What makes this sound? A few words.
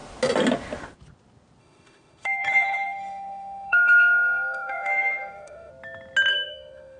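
wind chime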